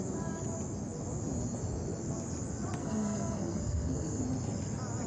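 Steady high-pitched chirring of night insects, with faint scattered sounds beneath it.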